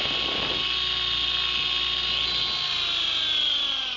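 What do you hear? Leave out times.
X400 radio-controlled helicopter's motor and rotor running with a steady high-pitched whine, heard from a camera on board.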